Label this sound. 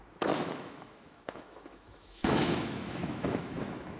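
fireworks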